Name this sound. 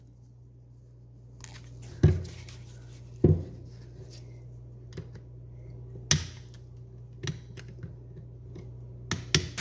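hand sanding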